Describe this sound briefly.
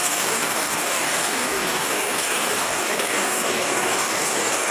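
Model trains running on the layout's track, a steady rolling rattle that does not let up.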